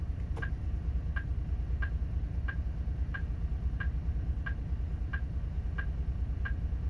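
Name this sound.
turn signal flasher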